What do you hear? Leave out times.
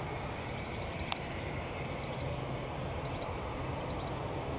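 Boeing 777-300ER's GE90 engines heard at a distance on final approach.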